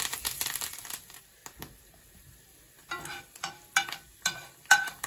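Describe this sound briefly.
A tadka being made.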